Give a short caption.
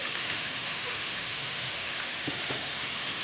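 Marinated pork chops frying in oil in a wok: a steady sizzle with a few faint pops.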